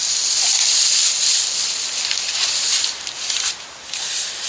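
Dry straw packing rustling as it is handled and pulled out of a wicker hamper: a soft, continuous rustle that eases off briefly about three seconds in.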